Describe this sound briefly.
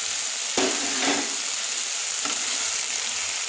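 Sliced vegetables and sprouted moong frying with a steady sizzle in a non-stick pan over a gas flame.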